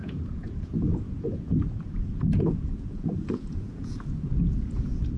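Water lapping against a fishing kayak's hull, with irregular soft slaps and knocks over a low rumble.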